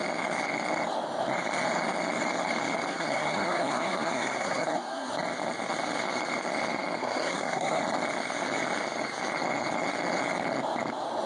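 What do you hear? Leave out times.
Hand-held gas torch and a small waste-oil forge burner, both flames roaring steadily and roughly while the torch heats the burner's vaporiser pipe. A high whistle over the roar cuts out and comes back several times.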